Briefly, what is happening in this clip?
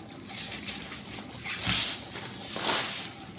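Clear plastic wrapping crinkling and rustling as it is peeled off a rolled mat.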